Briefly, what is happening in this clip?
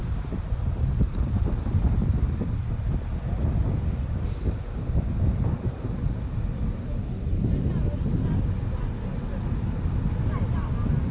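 Wind buffeting the camera's microphone: a loud, gusting low rumble that rises and falls unevenly.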